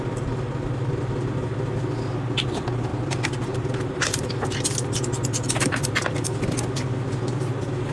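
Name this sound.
hum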